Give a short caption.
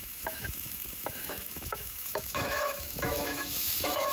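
Food sizzling in oil in a hot cast iron pan while it is stirred and scraped with a spoon and a wooden spatula, with frequent knocks and scrapes of the utensils against the pan.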